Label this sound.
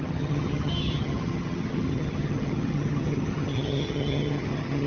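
traffic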